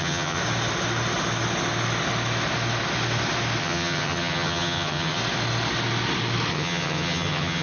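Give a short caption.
Engine running steadily.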